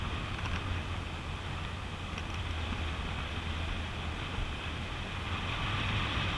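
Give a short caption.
Wind rushing over the microphone of a camera carried in paraglider flight: a steady low rumble.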